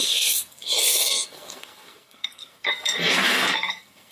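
Mouth and breath noises from someone eating fire-hot spicy noodles: two short hissing sucks of air, then a longer one with some voice in it about two and a half seconds in. A few light clicks fall in between.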